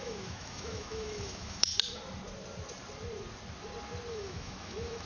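A dove cooing over and over in short low coos about every half second, with a sharp double click about one and a half seconds in.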